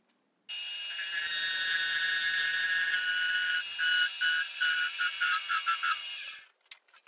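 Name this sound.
wood lathe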